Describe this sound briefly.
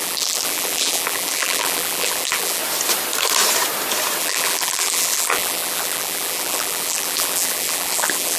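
Clear plastic blister pack of trading cards being cut open with scissors.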